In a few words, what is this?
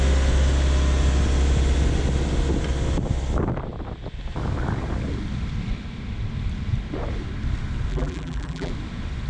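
sailboat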